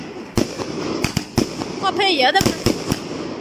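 A firework cake (a box of fireworks on the ground) firing its shells one after another: about nine sharp bangs at uneven intervals over a steady hiss of spraying sparks.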